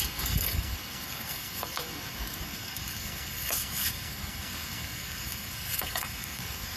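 Kitchen knife slicing through an onion and knocking on a wooden cutting board: a handful of sharp, single knocks, irregularly spaced a second or two apart.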